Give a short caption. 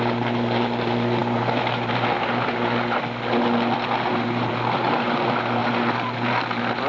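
Electrical arc burning on a power line at a utility pole: a steady buzzing hum with a constant crackle, the sound of a line shorting out and burning.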